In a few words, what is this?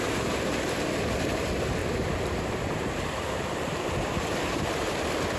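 ocean waves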